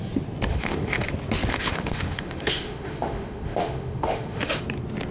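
Irregular light knocks, taps and clatter of kitchen things being handled on a countertop, among them a disposable aluminium foil cake pan, with a busier run of clatter about a second in.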